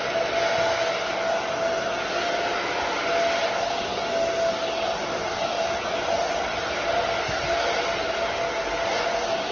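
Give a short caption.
Handheld hair dryer blowing air to dry a wet screen-printing pallet, running steadily with a constant whine over the rush of air.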